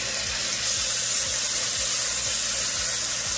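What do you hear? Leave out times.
Oxtail sizzling as it fries in a pot of hot coconut oil and caramelized sugar.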